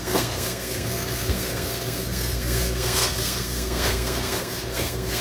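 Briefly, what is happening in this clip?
A cloth wiped back and forth across a table top: faint, irregular rubbing strokes, a few sharper than the rest.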